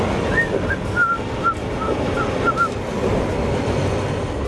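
Honda CBR600 sport bike's engine running as it is ridden, with steady road and wind noise. Over it, from about half a second in, a string of about nine short high whistled notes for some two seconds.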